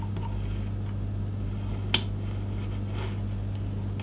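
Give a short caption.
Small handling clicks and rubs from a 2.5-inch hard drive and its mounting tray as a SATA data cable is fitted.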